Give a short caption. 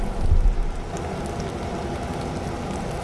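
Pork belly and aged kimchi sizzling on a hot tabletop griddle: a steady, even hiss.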